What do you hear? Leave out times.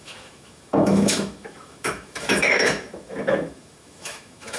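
Small glass jars knocking and clinking as they are handled and set down on wooden shelves and the worktop.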